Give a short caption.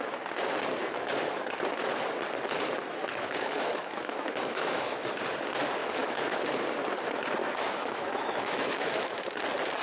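Many fireworks going off at once: a dense, continuous barrage of bangs and crackling from rockets and firecrackers.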